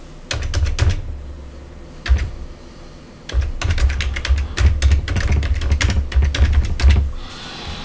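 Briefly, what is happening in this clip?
Typing on a computer keyboard.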